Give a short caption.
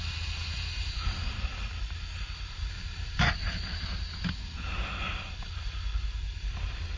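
Can-Am Renegade XMR 1000 ATV running low in the background while its winch cable and hook are pulled out and handled, with several sharp metallic clanks and clinks.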